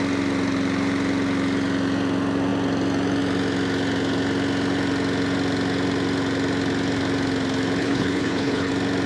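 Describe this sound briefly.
Honda 160cc overhead-cam single-cylinder engine on a walk-behind rotary lawn mower, running steadily and evenly on its first start-up after a full carburettor strip and service. It goes a treat.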